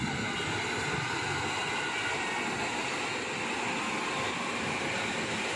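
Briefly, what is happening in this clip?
JR 205 series electric commuter train passing at close range: a steady rolling noise of wheels on rails with thin high tones over it.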